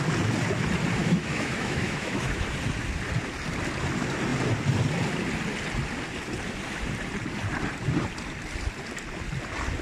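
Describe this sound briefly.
Sea waves washing and splashing against shoreline rocks, with wind buffeting the microphone in irregular low gusts.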